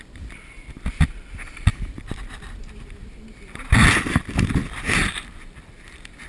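A caver's body and gear knocking and scraping against rock while crawling through a narrow cave passage: a few sharp knocks, then a louder rustling scrape about four seconds in.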